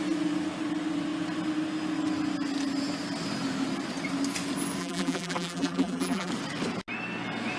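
Road vehicles crossing a level crossing, with a steady low engine hum that slowly fades. About six and a half seconds in, the sound cuts to a level crossing's warning alarm: a short warbling tone repeated about twice a second, the signal that the barriers are about to lower.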